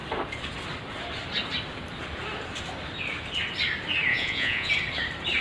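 A songbird singing: a quick run of short chirping notes, stepping up and down in pitch, begins about two and a half seconds in over a faint outdoor hiss.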